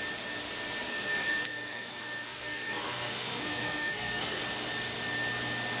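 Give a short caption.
Chencan 5-axis CNC router's spindle running with a steady high whine while its ball-end cutter carves a foam-like block, with a steady hiss of cutting.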